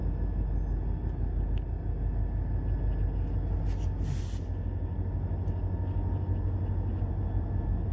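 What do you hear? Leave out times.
CSX diesel locomotives running slowly with a steady low engine drone, wheels clicking over rail joints as the train moves.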